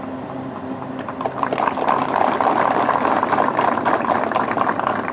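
Audience applauding, fairly faint: the clapping builds about one and a half seconds in, holds steady, and eases off near the end.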